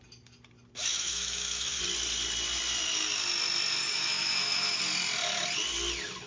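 Handheld press tool crimping a 3/4-inch copper press coupling. After a light click, the motor runs steadily for about five seconds with a high whine that sinks slightly, rises and falls in pitch near the end, then stops.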